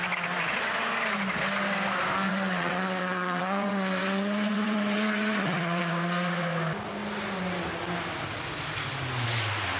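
Rally car engine running hard at high revs on a gravel stage, with tyre and gravel noise underneath. The engine note steps down a couple of times around the middle, then falls away near the end as the car goes off.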